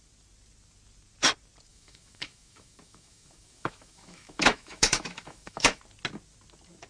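A wooden door being shut and locked: scattered knocks and clicks, with a cluster of louder bangs and rattles about five to six seconds in.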